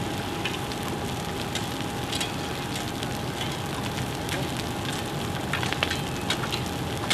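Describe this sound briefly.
Brush fire burning in dry grass and scrub.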